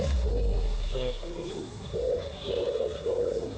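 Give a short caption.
A pigeon cooing in repeated phrases of low notes.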